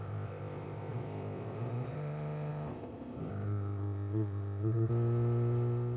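Suzuki GT250's two-stroke parallel-twin engine running under way with a steady note that climbs slowly. About halfway through the revs dip briefly, as at a gear change, then hold steady again. The sound fades near the end.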